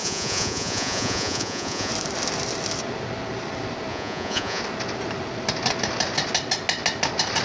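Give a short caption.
Stick arc welding on a steel pipe: the arc crackles and sizzles steadily over a low hum.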